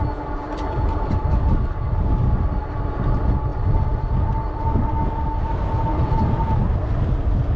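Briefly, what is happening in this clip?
Wind buffeting the microphone over the rumble of bicycle tyres on a rough paved path.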